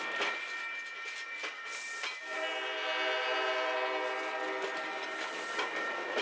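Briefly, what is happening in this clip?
Diesel commuter train passing close by, its wheels clacking over the rail joints under a steady high squeal.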